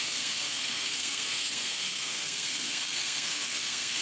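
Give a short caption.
Steady, even hiss, strongest in the high range, unchanging throughout.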